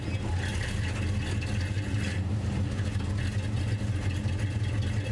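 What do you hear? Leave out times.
Drivetrain of a 1978 Chevrolet C10 running, with the driveshaft spinning the 12-bolt rear differential: a steady, loud mechanical drone with a fast rhythmic beat. It is the grinding from inside the differential that the owner blames on pinion backlash that has backed off, and suspects of causing internal damage.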